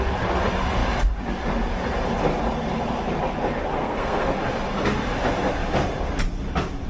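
Running noise of a Soviet-era passenger train heard from the end vestibule and gangway between carriages: a steady rumble and rattle of the moving coaches, with a single sharp knock about six seconds in.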